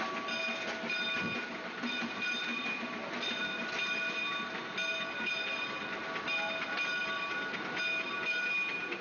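Steam road locomotive running along: a steady mechanical clatter, with metallic ringing tones that cut in and out in short, repeated spurts.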